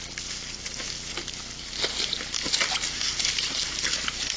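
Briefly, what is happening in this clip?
Red deer moving through a muddy wallow.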